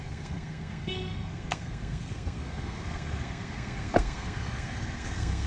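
Car running with a steady low rumble of engine and road noise, a short high toot about half a second in, and a thump about three and a half seconds in, the loudest sound.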